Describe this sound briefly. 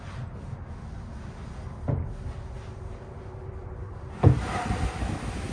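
A soft brush on an extension pole scrubbing wet house siding makes a low, steady rubbing sound.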